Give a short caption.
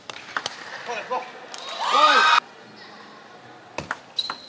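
Table tennis ball bouncing.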